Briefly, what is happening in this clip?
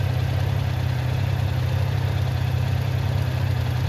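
Motorcycle engine idling steadily while stopped, a constant low hum with no revving.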